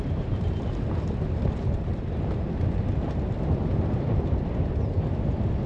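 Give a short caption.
Steady low rumble of a car on the move: road and wind noise on the camera's microphone.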